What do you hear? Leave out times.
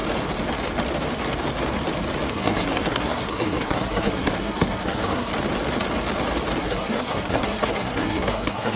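Steady rain falling, with a few faint drips.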